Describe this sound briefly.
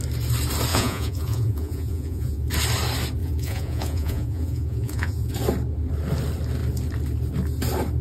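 Reformed gym chalk squeezed and crumbled between the fingers.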